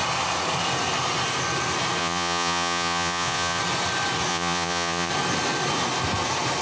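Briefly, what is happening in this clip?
Handheld hair dryer blowing steadily, with a thin constant whine over its rush of air.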